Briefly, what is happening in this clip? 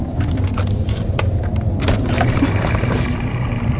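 Ominous horror-soundtrack effects for the approaching, unseen hellhounds.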